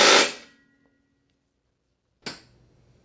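Cordless impact driver tightening the nut on a mower deck's blade spindle pulley in one burst of about a second, then a short fading hum as it spins down. A single knock about two seconds in.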